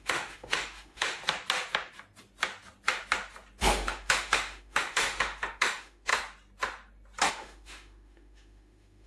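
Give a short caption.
Kitchen knife chopping bottle gourd on a plastic cutting board.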